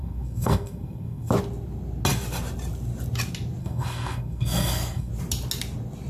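A cleaver chopping through boneless chicken onto a wooden cutting board: three sharp knocks less than a second apart. About four and a half seconds in, the flat of the blade scrapes across the board as it slides under the cut pieces to scoop them up.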